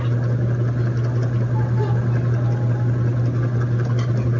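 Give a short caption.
Steady low mechanical hum with a faint whirring noise above it, unchanging throughout, and a couple of faint clicks.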